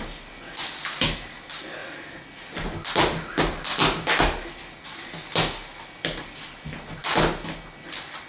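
Skipping rope slapping the floor at about two strikes a second, together with the thud of landing feet. The rhythm stops about a second in, leaving only a few scattered taps, and the steady slapping starts again about seven seconds in.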